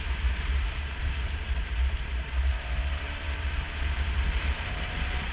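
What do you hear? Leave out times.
Motorcycle riding at road speed, heard through the camera's microphone: a heavy, unsteady wind rumble and an even rush of engine and road noise.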